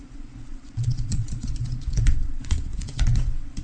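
Typing on a computer keyboard: a quick, irregular run of key clicks that starts about a second in.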